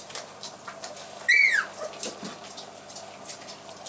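A Sheltie puppy gives one short, high-pitched yelp that rises then falls, about one and a half seconds in, over light clicking of paws on a wooden floor.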